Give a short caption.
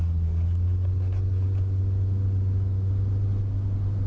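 Car engine and road noise heard loudly from inside the cabin while driving: a heavy low drone that rises in pitch as the car pulls away.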